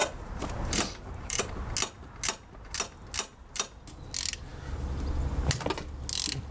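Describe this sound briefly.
Socket ratchet clicking as it is worked back and forth to undo a 17mm bolt, a sharp run of clicks on each return stroke.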